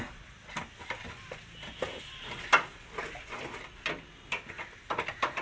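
Irregular metallic clicks and knocks of a steel jack rod being pushed through the rear bumper and fitted into the spare-wheel lowering winch of a Toyota Innova, with one sharper knock a little under three seconds in.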